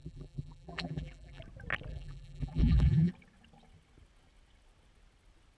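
Underwater water noise around the camera: scattered knocks and gurgles, building to a loud low bubbling gush about two and a half seconds in that stops after half a second or so.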